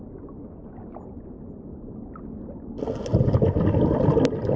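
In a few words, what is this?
water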